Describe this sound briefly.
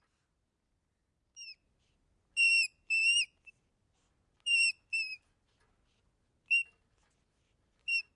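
Rats squeaking.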